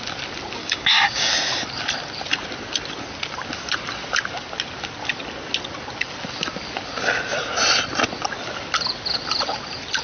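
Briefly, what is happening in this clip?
Close-up eating sounds: a person eating grilled fish with chili sauce by hand, with irregular wet lip smacks and mouth clicks and a few louder mouth noises.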